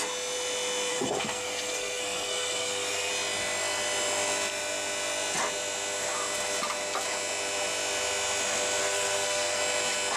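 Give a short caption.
Electric motor and hydraulic pump of a Balfor SBF 800 8-tonne vertical log splitter running steadily as the V-shaped wedge is forced down through a firewood log. Several sharp cracks of the wood giving way are heard at intervals.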